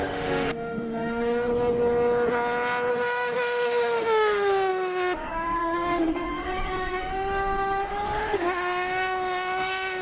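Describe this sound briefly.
Motorcycle engines at full throttle, one after another, as bikes pull wheelies past on a runway.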